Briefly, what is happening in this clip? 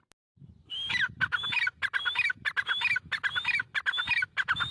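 Grey francolin calling loudly.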